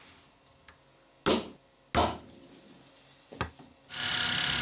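Two sharp knocks about a second and a half apart, the second with a short metallic ring. Near the end, a power drill runs steadily for about a second and a half while cup hinges are fitted to a chipboard cabinet front.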